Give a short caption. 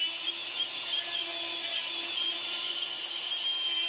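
Dremel rotary tool with a ceramic-tile cutting bit running at speed and cutting away excess clear resin from a model-kit part: a steady high whine with grinding noise over it.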